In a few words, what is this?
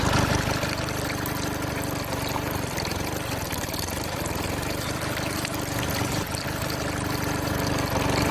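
water pump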